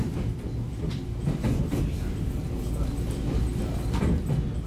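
Running sound inside a JR 115-series electric train's motor car: a steady low rumble of wheels on rail, with a few scattered clicks from the track.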